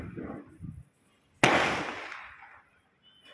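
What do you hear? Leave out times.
Ayyan 'Dil Maange More' aerial firework shooting off.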